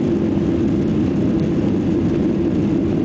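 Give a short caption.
Steady cabin noise inside a Boeing 737-800 taxiing, its CFM56 turbofan engines running at low taxi power as an even, deep hum.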